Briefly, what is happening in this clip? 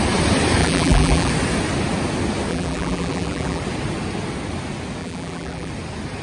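Ocean surf breaking and foaming among dark boulders on a rocky shore.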